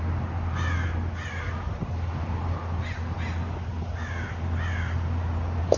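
Crows cawing: short, harsh calls that slide downward, coming in pairs several times, over a steady low hum. A few sharp clicks near the end.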